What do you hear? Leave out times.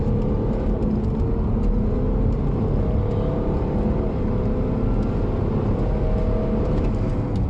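Land Rover Range Rover Vogue's 4.4 TDV8 diesel V8 accelerating flat out from a standstill, heard inside the cabin. It is very loud, and its pitch climbs again and again through the run.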